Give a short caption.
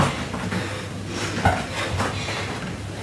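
A woman breathing hard in short, faint puffs, out of breath from a cardio workout. Soft movement sounds come as she bends down and walks her hands out on an exercise mat.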